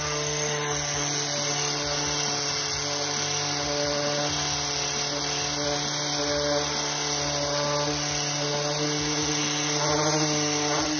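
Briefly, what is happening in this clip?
Handheld electric sander-polisher with a sanding pad running steadily with a constant motor hum, its pad rubbing over body filler on a car's steel quarter panel as the filler spots are sanded smooth.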